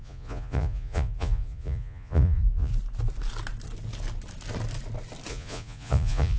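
Plastic shrink-wrap being torn and peeled off a trading-card box by hand, crinkling and crackling, with one sharp knock a little under two and a half seconds in, the loudest moment.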